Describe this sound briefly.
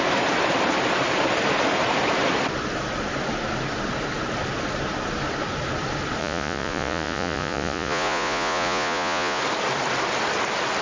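Steady rushing of running water.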